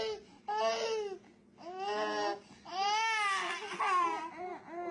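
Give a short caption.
A baby crying and fussing in a string of short, wavering wails with brief breaks between them. The twin without the pacifier is reaching for the one her sister has in her mouth.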